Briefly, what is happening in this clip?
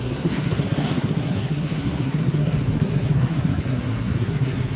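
Low, steady rumble of a running motor.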